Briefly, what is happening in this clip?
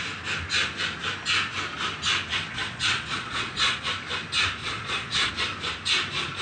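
ESU LokSound V5 sound decoder in a model DR class 18 steam locomotive playing steam-exhaust chuffing through its onboard speaker as the locomotive runs. The chuffs are hissy and come in a fast, even rhythm.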